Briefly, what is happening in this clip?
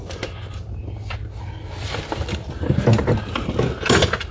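Scattered metallic clinks and knocks of bolts and hand tools against a jet boat's jet pump housing as its mounting bolts are lined up and threaded in by hand.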